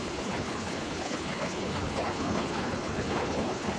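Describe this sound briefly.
A steady, even hiss with no distinct sounds standing out of it.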